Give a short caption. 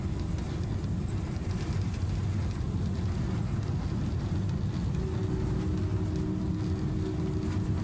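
M8 diesel locomotive running at speed, its engine giving a heavy low drone mixed with rolling noise and wind buffeting the microphone.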